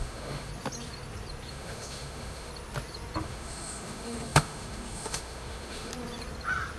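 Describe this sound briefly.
Honeybee colony buzzing in an opened hive.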